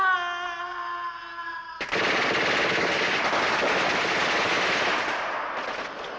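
A long held tone, sinking slightly, for about two seconds. Then a burst of machine-gun fire starts suddenly and runs for about four seconds, fading near the end.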